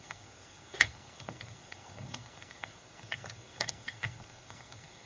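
Scattered light clicks and taps as a SIG P230 pistol's frame and removed parts are handled and set down on a work mat. The sharpest click comes about a second in, with a quick cluster of clicks near four seconds.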